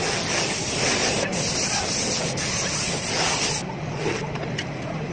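Airbrush hissing steadily as it sprays paint, stopping about three and a half seconds in, followed by two brief hisses. A steady low background hum runs underneath.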